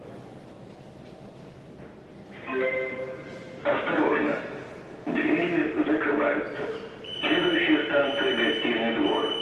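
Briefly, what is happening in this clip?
Voices on a metro platform with closed-off platform doors.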